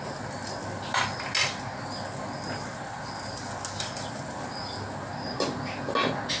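A ladle clinking twice against a stainless steel soup pot, then, near the end, two knocks as the pot's glass lid is set on, the second the loudest.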